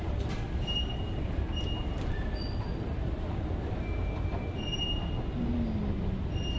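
Steady low rumble of a large bus station hall, with short high-pitched squeals scattered through it.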